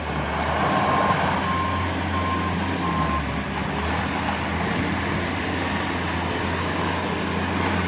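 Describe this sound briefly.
2014 Bobcat S530 skid steer loader's 2.4-litre four-cylinder diesel running steadily as the loader works its bucket and drives on gravel.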